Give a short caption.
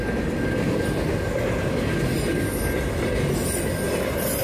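Freight trains passing close by: a double-stacked container train rolls past with a steady wheel squeal over its running noise.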